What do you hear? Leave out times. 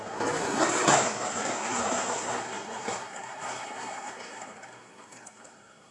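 Snowplow blade scraping snow across the pavement as the truck pushes forward.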